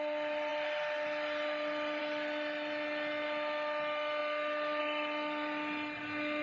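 A CNC router spindle cuts grooves into a laminated particle board panel, making a steady whine over a hiss of cutting.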